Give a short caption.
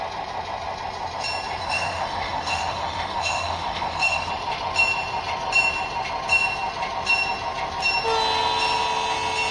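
Sound-equipped model diesel locomotive.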